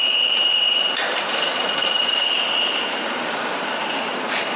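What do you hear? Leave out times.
Fried instant noodle production line running: a steady mechanical noise with a high squeal that comes and goes, and a few sharp clacks.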